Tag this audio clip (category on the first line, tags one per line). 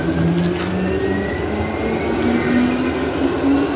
Sound effects > Vehicles
tram
transportation
vehicle